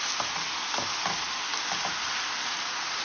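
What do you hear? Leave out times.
Frozen diced squash sizzling in oil in a stainless steel pan, stirred with a wooden spoon that knocks and scrapes against the pan a few times.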